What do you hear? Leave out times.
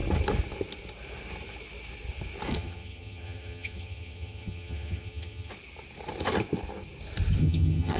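Aerosol contact cleaner spraying onto a cordless impact wrench's switch, circuit board and brushless motor in a sink, flushing grime out.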